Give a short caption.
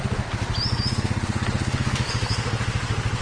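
Quad bike (ATV) engine running at a low, steady speed with a fast, even pulse as the rig rolls along a rough trail. A short high chirp recurs a few times over it.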